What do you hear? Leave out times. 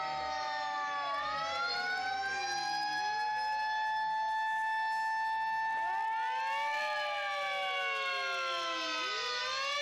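Sirens of several Isuzu fire engines wailing together, each rising and falling in pitch out of step with the others, so the wails overlap and cross.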